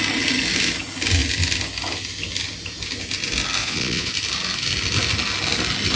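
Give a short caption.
Toy train's small motor and gears whirring steadily as it runs.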